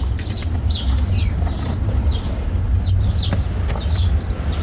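Small birds chirping: short, high, quick chirps scattered through, over a steady low rumble.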